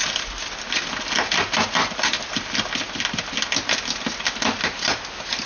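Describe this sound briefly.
European ground squirrel tearing and gnawing at adhesive tape stuck along a wall corner: quick runs of small scratchy clicks and crackles in bursts, with quieter pauses between.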